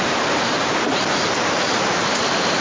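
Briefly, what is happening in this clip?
Steady rush of a valley stream, overlaid for the first two-thirds by frequent light clinks and knocks of camp gear being handled.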